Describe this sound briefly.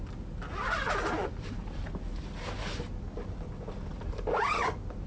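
The long inner side zipper of a patent thigh-high platform boot being unzipped, in rasps.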